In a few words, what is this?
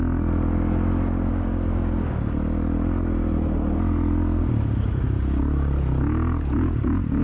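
motorcycle engine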